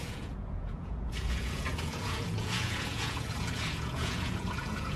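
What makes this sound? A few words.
pouring beans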